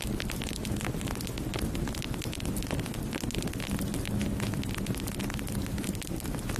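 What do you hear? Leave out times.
Wood fire burning in a fireplace, crackling continuously with frequent sharp, irregular pops over a low steady hum.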